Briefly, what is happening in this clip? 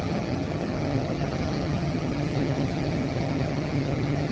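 Big surf breaking and rushing in foam over a rocky shore: a steady, continuous roar with a heavy low rumble.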